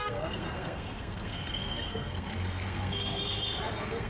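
Busy city street: a steady traffic rumble with voices, and a few short, steady high-pitched tones sounding over it.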